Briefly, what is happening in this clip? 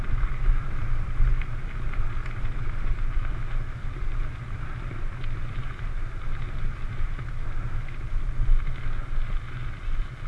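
Mountain bike rolling fast over a gravel track.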